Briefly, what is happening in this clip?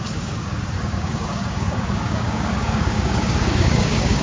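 Steady low rumble of outdoor background noise, growing slowly louder.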